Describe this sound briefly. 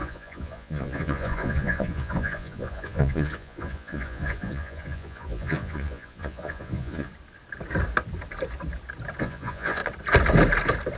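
Water sloshing and splashing against a plastic kayak's hull as it drifts into a riffle, picked up right at the bow. It starts almost silent.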